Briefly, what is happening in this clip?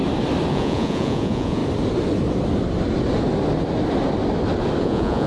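Ocean surf washing onto a beach, with wind buffeting the microphone: a loud, steady rushing noise.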